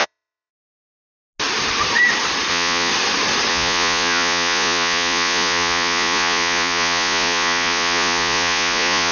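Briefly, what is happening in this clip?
Steady rushing of a waterfall, an even hiss of falling water.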